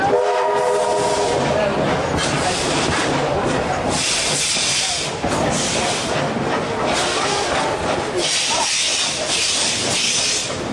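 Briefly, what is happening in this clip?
Moving narrow-gauge train heard from an open carriage window, with continuous running noise from the wheels on the track.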